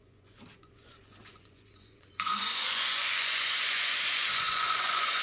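Angle grinder with a new cutting wheel switching on suddenly about two seconds in, then running at full speed with a steady hiss and whine. The wheel is held at the steel shell of a refrigerator compressor.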